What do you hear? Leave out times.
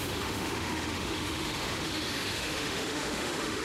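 Diesel locomotive air horn sounding: a brief blast.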